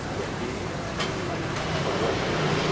Soundscapes > Urban
20251114 CarreteraCarmelCarrerCalderoBarca Cars Voices Commercial Noisy
Urban Ambience Recording in collab with Coves del Cimany High School, Barcelona, November 2026. Using a Zoom H-1 Recorder.
Cars, Commercial